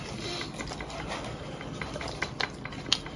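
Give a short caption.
A person chewing a mouthful of cheese pide, with soft scattered clicks and smacks from the mouth.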